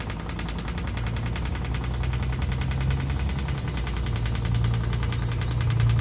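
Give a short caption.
Suction pool cleaner and its pool pump running: a steady low hum with a fast, even ticking.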